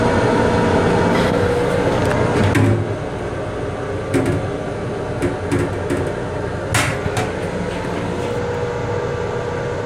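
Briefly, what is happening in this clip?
Steady hum of an M7 railcar's onboard equipment heard inside its small restroom, with a few level tones.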